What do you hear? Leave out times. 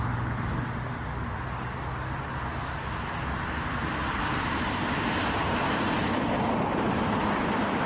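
Boeing 737 airliner's two jet engines running on the runway.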